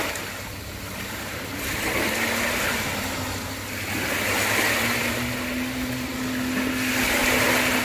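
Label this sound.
waves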